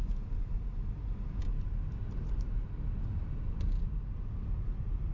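Steady low rumble of road and engine noise inside a moving car's cabin, heard while the car drives along a highway.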